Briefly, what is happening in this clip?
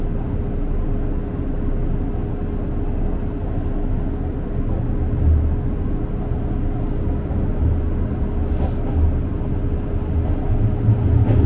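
Seibu Shinjuku Line electric commuter train running on the track, heard from inside the driver's cab: a steady rumble of wheels on rail under a steady hum, with a few faint clicks.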